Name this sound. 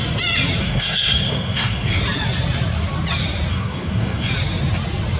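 animal calls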